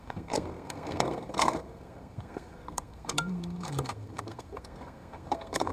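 Scott enduro mountain bike rattling and clicking irregularly as it rolls slowly over a rocky dirt trail: chain and parts knocking, with tyres crunching on loose stones. A short low vocal grunt about three seconds in.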